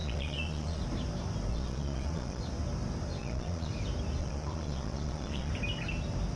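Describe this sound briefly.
Steady low outdoor background rumble with a few faint chirps.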